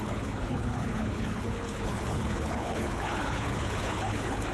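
Steady low rumble and hiss of outdoor waterfront ambience, with a few faint distant voices.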